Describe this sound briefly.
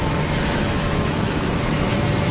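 Heavy crane machinery running with a steady low drone and a few faint ticks on top.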